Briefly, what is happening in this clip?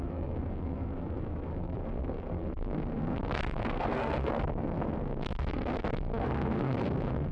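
Dashcam recording of a car driving, with a steady low rumble of road and engine noise.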